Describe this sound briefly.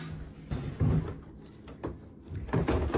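Hands fitting the blue plastic bottom cover onto an Intergas Xtreme boiler: a series of hollow plastic knocks and clunks as the panel is handled and pushed into place.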